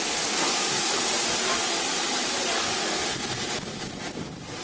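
Steam locomotive hissing loudly and steadily; about three seconds in the hiss thins and quick clicks and rattles come through.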